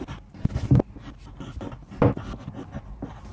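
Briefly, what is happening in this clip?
Pencil sketching on paper: a run of scratchy strokes, with a few sharper knocks and taps scattered among them.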